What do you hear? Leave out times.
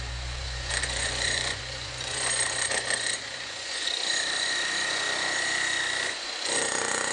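Handheld demolition hammer chiselling out stone and rubble, running in several bursts with short pauses between.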